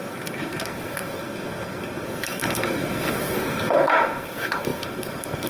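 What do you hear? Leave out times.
Small metal clicks and clinks as fingers fish a loose, broken-off roller out of the back of a Bridgeport 8F power feed gearbox.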